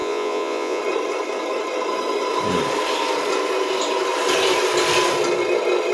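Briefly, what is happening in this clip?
Simulated truck diesel engine sound from an RC model truck's GT Power sound module, running steadily through a small speaker in the cab while the truck drives on a wooden counter. A little rattling and scraping from the model is mixed in.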